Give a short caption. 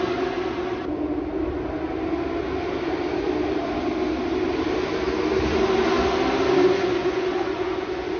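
Formula 1 cars running at high revs on the circuit: a loud, continuous engine drone that grows louder a few times as cars go by.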